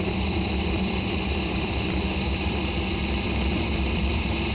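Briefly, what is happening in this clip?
Motorcycle engine and wind and road noise, a steady drone while riding at an even cruising speed.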